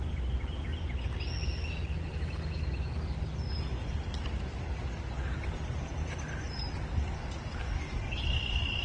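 Outdoor ambience: a steady low rumble with birds calling now and then, a few short high chirps and one longer call near the end.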